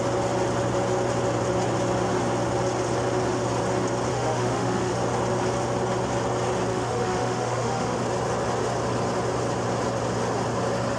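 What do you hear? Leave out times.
Tractor-powered peanut thresher running steadily, a constant mechanical drone with a few held humming tones from the engine and the spinning drum.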